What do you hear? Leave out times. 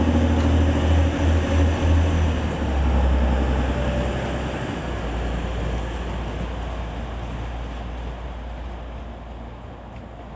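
TransPennine Express Class 185 diesel multiple unit pulling away from the platform, its underfloor diesel engines giving a deep, steady drone.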